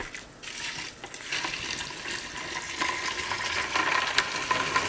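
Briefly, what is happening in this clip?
Hot brine poured from a pot into a plastic tub of ice cubes and spices.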